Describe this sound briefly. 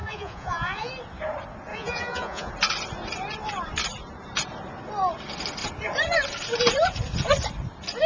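Mostly a child's voice talking. In between are stretches of rolling hiss from a Razor kick scooter's small wheels running over a concrete sidewalk.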